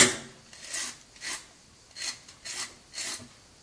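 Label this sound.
knife scraping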